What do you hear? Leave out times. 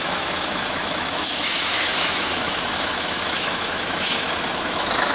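Heavy truck's diesel engine running as the low-loader pulls away.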